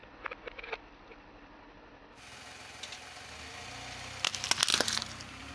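Car tyre rolling over a plastic cup, a few crackles about half a second in, with the low hum of the car's engine underneath. A row of ripe passion fruits is then crushed under the tyre: a quick burst of loud cracking and popping near the end.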